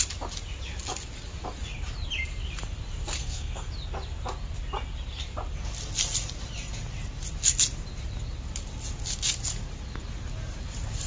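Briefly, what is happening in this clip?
Raw banana and onion being cut and peeled against a bonti, a curved blade fixed upright for cutting while sitting on the floor.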